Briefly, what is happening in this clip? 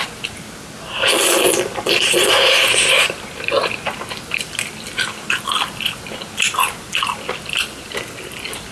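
Close-miked eating sounds: a person chewing and crunching crispy air-fried beef large intestine (so-daechang) with cream pasta.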